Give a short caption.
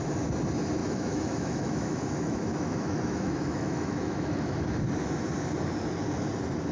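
Steady jet aircraft noise from an Emirates Boeing 777-300ER's GE90 engines.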